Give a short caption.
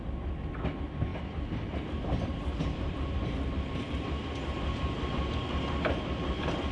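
Red diesel shunting locomotive running light along yard tracks.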